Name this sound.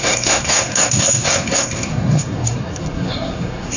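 spray bottle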